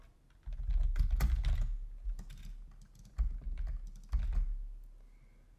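Typing on a computer keyboard: a run of key clicks starting under a second in, broken by a couple of short pauses, and stopping shortly before the end.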